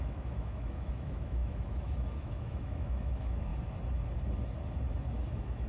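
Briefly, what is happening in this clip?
Steady low rumble and rushing noise inside the passenger car of a Chinese high-speed train running at speed.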